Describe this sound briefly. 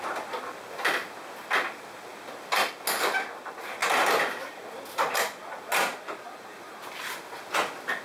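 The retaining tabs of a plastic Chevy Silverado grille snapping into their slots on the truck's front end as the grille is pressed into place. It gives a series of sharp clicks and knocks at uneven intervals, with plastic rattling between them.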